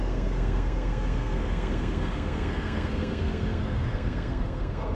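Steady city street noise, led by a continuous low rumble of traffic.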